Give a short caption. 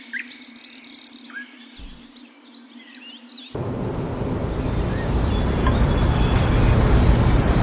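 Small birds chirping and twittering in many short high calls.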